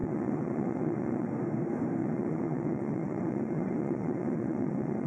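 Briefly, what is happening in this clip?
Steady cabin noise inside a Boeing 747-400 in flight: an even rush of airflow and its Rolls-Royce RB211 engines heard through the fuselage from a window seat near the wing, deepest and strongest in the low range.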